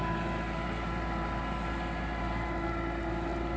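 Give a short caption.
New Holland T7.225 tractor's six-cylinder diesel engine running steadily under load while pulling a plough through the soil, with a steady whine over the engine note.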